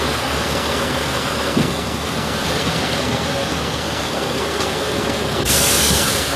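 City bus running at a stop, with a steady engine hum and street noise around it. Near the end a loud hiss lasts about a second.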